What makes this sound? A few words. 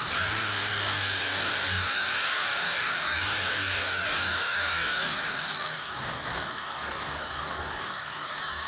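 race car engine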